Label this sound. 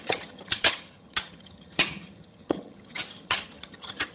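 drill rifle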